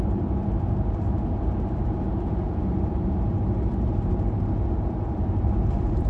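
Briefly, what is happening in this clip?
Car driving at highway speed: a steady drone of engine and road noise with a constant low hum, and a few faint knocks.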